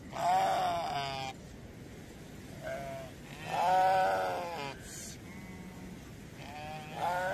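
Sheep in a flock bleating: about four wavering calls, the loudest about four seconds in and the last near the end.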